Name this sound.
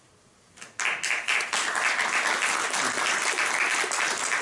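audience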